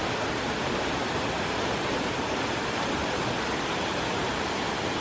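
Water slide runoff pouring off the slide's lip and cascading down a rock face into the pool: a steady, even rush of falling water.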